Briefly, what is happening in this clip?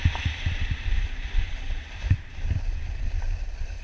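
Wind buffeting the body-mounted camera's microphone with a low rumble, over the hiss and scrape of a rider sliding down steep wind-packed snow, with several thumps.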